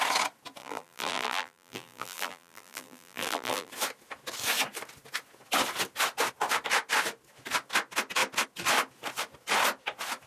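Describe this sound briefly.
Smooth steel float spreading a lime-based skim coat over a wall: a steady run of short, quick scraping strokes.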